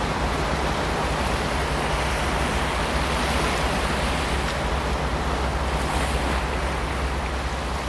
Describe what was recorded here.
Sound of the waves, At the beach, Zoom H2n MS+XY